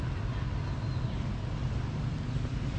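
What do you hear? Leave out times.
City street traffic: a steady low rumble of passing motor vehicles, easing for a moment a few times.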